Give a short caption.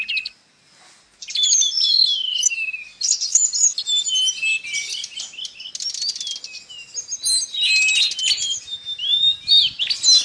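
A caged tledekan laut, a blue flycatcher, singing fast, varied runs of high chirping notes with brief pauses.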